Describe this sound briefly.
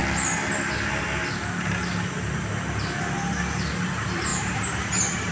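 Birds chirping in short, high, quick notes, scattered irregularly, over a faint steady low rumble.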